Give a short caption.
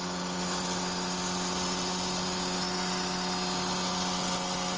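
Vehicle engine droning at a steady freeway cruise over road and wind noise.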